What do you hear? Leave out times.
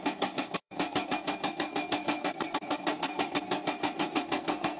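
Hydraulic rock breaker (CMB CM 550 TP) on a CAT 345 excavator hammering steadily.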